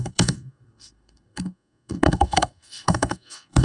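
Computer keyboard being typed on: a few separate keystroke clicks, then small quick runs of them, with short pauses between.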